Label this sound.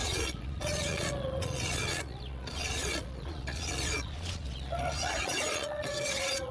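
knife sharpening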